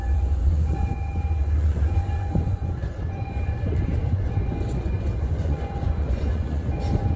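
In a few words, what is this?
train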